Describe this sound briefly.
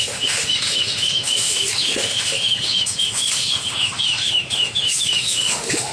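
A bicycle being washed by hand: irregular splashes and rubbing of wet hands on the wheel and frame. Under it runs a continuous high, fast-pulsing trill.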